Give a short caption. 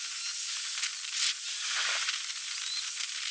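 Outdoor evening ambience: a steady, high-pitched hiss runs throughout.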